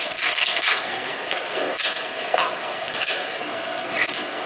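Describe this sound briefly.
Kitchen food-prep handling sounds: scattered crackly rustles and light knocks from hands working soaked garlic cloves and vegetables.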